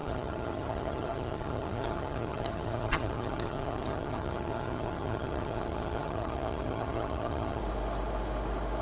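Steady hum of a slide projector's cooling fan. A sharp click about three seconds in, with a few fainter ticks around it, as the projector changes slides.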